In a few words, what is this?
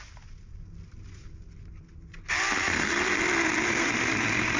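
chainsaw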